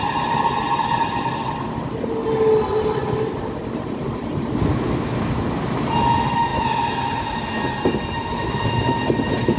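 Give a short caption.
LHB passenger coach running at speed, heard at its open door: a steady loud rumble with wheel-on-rail clatter. A train horn sounds several times over it.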